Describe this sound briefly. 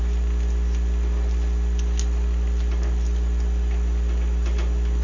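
Steady low electrical hum, with a scattering of faint, short crinkles from fingers handling and pressing small paper packets onto a wooden frame.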